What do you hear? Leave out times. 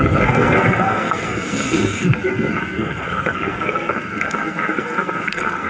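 Underwater scuba breathing: a regulator's breaths and exhaled bubbles gurgling and rushing in surges.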